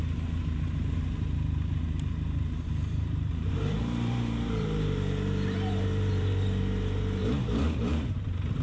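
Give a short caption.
Motorcycle engine running while riding, its pitch rising and falling as it accelerates and shifts gears.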